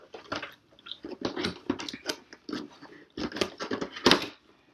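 Cardboard box being pried open and handled: irregular scraping, crackling and tapping of the cardboard flaps, loudest about four seconds in.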